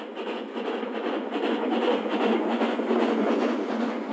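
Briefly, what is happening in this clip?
Steam Motor Coach No 1, the 'Coffee Pot', running under steam with a steady rhythm of exhaust chuffs.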